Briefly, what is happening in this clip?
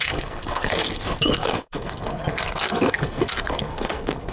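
Crisp fried panipuri (fuchka) shells cracking as they are poked open with fingers and crunched while eaten: a rapid, irregular run of sharp cracks and crunches.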